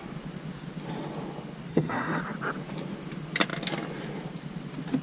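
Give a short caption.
Hands handling an ABS wheel-speed sensor harness: small clicks and rustles of its plastic clips and wiring being pushed into place.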